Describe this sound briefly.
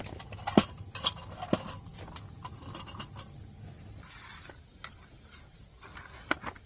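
Irregular clicks, knocks and scrapes of objects being handled.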